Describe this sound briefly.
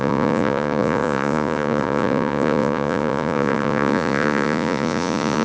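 A few short knocks and scrapes of wood being handled.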